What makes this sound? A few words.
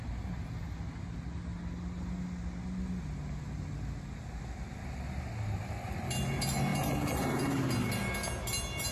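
diesel locomotive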